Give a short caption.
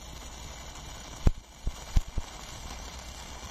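Stick-welding arc from a thin 1 mm E6013 electrode on 1 mm sheet steel: a steady crackling sizzle with frequent irregular loud pops.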